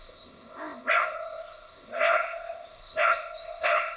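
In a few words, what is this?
dog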